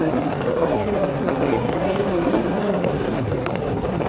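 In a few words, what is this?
wind noise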